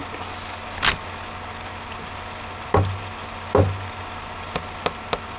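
A few sharp knocks on something hard: a lighter one about a second in, then two loud ones less than a second apart in the middle, followed by several faint ticks.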